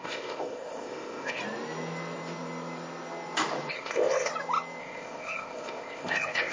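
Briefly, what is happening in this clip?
Freight elevator's metal mesh gate clanking and squealing as it is pulled shut.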